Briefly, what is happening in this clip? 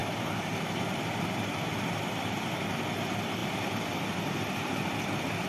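Plasser India FRM-85F track formation rehabilitation machine working, a loud, steady machine noise of engines and moving machinery that holds even throughout.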